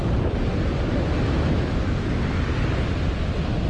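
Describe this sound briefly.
Surf breaking and washing up a sandy beach in slow swells, with wind buffeting the microphone.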